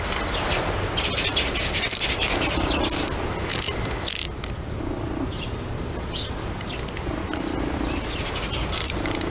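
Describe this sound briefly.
Birds chirping.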